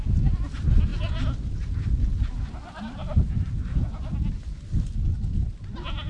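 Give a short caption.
A herd of Spanish goats bleating, several separate calls overlapping and scattered through, over a steady low rumble.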